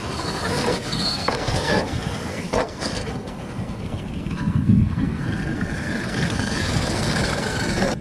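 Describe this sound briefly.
Radio-controlled monster trucks racing on dirt, their motors whining and rising and falling in pitch as they speed up and slow down.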